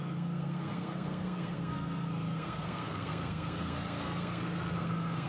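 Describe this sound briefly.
Fire truck's engine running steadily as it drives through floodwater: a constant low hum with a thin steady whine above it, over a wash of water and street noise.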